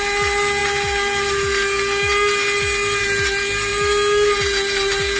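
Small electric grinder's motor running at a steady high whine while it grinds dry garlic crackers to powder, then spinning down and stopping near the end.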